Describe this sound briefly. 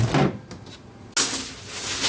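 Doors and plastic drawers of a new Iris Ohyama IRSN-23A-S refrigerator being opened, pulled out and shut: a string of separate clicks and knocks.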